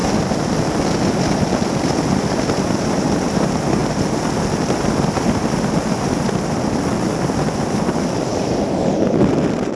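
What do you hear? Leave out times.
Formula One tunnel-hull powerboat running at racing speed, heard from on board: the outboard engine's steady drone under a heavy rush of wind on the microphone and water spray off the hull.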